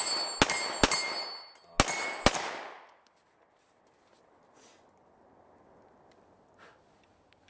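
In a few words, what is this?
pistol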